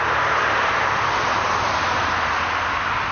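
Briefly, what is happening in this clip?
Turbofan engines of a twin-engine widebody jet airliner at takeoff thrust during its takeoff roll: a loud, steady rushing noise with a low rumble beneath.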